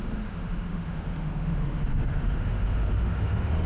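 Road vehicles running close by at an intersection: a small SUV's engine, then a pickup truck's deeper engine rumble that grows louder over the last two seconds as the truck approaches.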